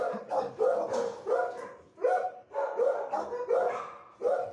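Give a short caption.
Shelter dogs in kennel runs barking loudly and almost without a break, the barks overlapping one another.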